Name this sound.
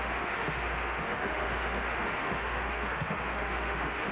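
applause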